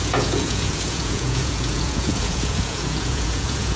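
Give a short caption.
Oil sizzling steadily in a hot frying pan just used to sear chicken.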